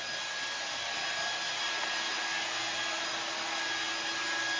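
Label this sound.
hair dryer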